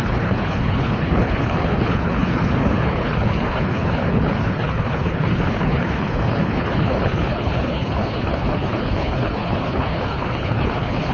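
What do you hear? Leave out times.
Steady rush of heavy falling and churning water from Rjukanfossen waterfall and the white-water river below it, running at full flow.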